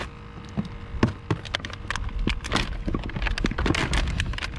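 Frozen plastic water bottles and ice being pushed around inside a plastic cooler: a run of irregular crinkling crackles and knocks.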